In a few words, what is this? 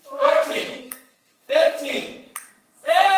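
children's voices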